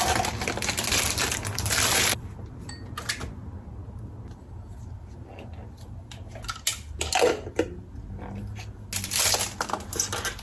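Clear plastic wrapping crinkling and rustling as a plastic mug is unwrapped. There is a sharp knock about seven seconds in and another spell of rustling near the end.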